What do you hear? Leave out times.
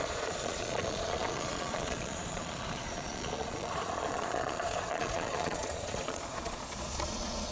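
Model VT 98 railbus running on the layout's track: a steady, hissy running noise with a few small clicks.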